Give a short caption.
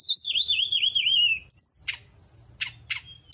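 Hill blue flycatcher singing vigorously.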